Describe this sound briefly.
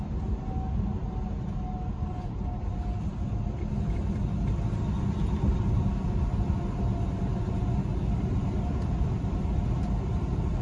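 Steady low rumble of engine and road noise inside a semi-truck's cab at highway speed.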